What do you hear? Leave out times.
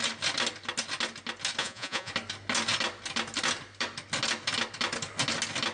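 Metal wafer rake being scrubbed in and out of a mailbox's double-sided wafer lock: rapid, irregular clicking and rattling of the pick against the wafers.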